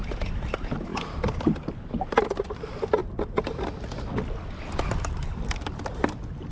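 Water lapping and slapping against a plastic kayak hull on choppy swell, with a low rumble of wind on the microphone and irregular small knocks and taps of gear on the hull.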